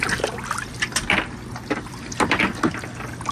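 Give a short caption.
Marbles clacking and rolling down a marble run with water trickling through it.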